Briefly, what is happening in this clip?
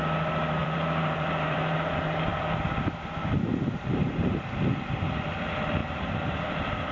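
New Holland tractor engine running steadily under the load of an eight-row maize planter.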